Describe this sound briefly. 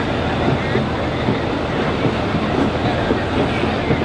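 Street noise along a parade route: a trolley bus's engine running as it passes and pulls away, over a steady murmur of crowd voices.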